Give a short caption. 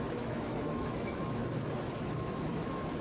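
Doctor Yellow 923-series Shinkansen inspection train moving slowly along the platform: a steady, even rumble from the passing cars, with a faint intermittent high tone.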